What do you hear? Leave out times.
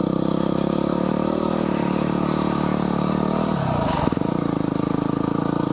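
Yamaha WR250R dual-sport motorcycle's single-cylinder four-stroke engine running steadily as the bike rolls along a dirt track, with a few short knocks and clatters spread through.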